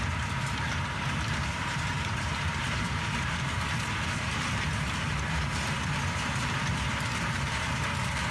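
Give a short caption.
Case CX100 tractor running steadily under load while pulling a Claas Dominant small square baler through the hay, the tractor engine and baler working together.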